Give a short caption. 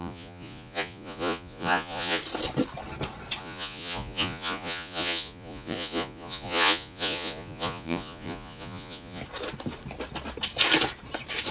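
A man eating roast chicken with his hands close to the microphone: wet chewing and lip-smacking, with meat torn off the bone, in a dense, irregular run of smacks.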